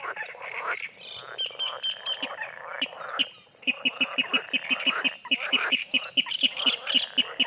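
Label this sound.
frogs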